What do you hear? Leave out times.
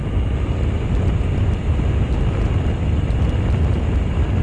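Motorcycle riding at road speed: wind rushing over a handlebar-mounted action camera's microphone, with the engine and tyre noise under it as a steady low rumble.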